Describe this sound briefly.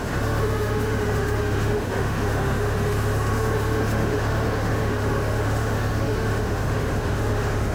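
Mahindra 575 DI XP Plus tractor's four-cylinder diesel engine running steadily while the tractor is driven slowly, heard close up from the driver's seat, with a steady higher whine over the engine note through most of it.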